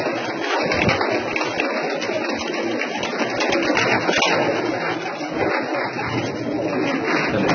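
A flock of pigeons in a loft: a steady murmur of cooing and rustling, with short clicks and flaps of wings as birds shift and flutter on their perches.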